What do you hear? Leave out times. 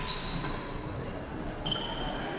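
Badminton rackets hitting a shuttlecock a few sharp times and sneakers squeaking in short high chirps on the wooden court floor, with a faint wavering hum under them.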